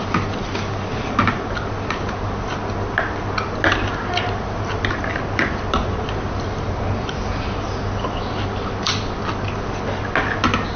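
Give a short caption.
Metal spoon and fork clicking and scraping against a plastic bowl.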